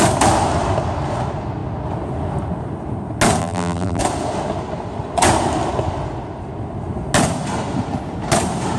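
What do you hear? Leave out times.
Aerial firework shells bursting overhead.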